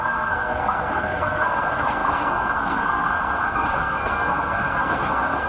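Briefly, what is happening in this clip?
Emergency vehicle sirens sounding over city traffic: fast repeating yelping sweeps, with slower rising-and-falling wails overlapping at times.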